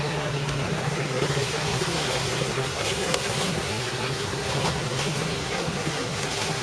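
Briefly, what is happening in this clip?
Wind buffeting the microphone over choppy water.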